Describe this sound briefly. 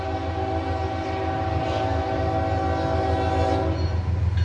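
CSX freight train's diesel locomotive approaching and sounding its chord air horn in a long, long, short, long pattern, the grade-crossing signal. The last long blast is the loudest and drops in pitch as the engine passes.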